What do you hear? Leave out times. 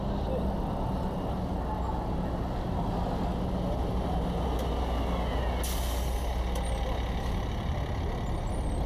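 Heavy city street traffic heard from a bicycle: bus and truck engines running close alongside, with three short hisses of air brakes.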